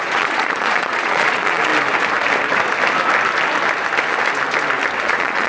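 Audience applauding: steady, dense clapping that keeps up at an even level.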